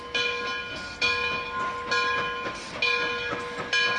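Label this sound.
locomotive bell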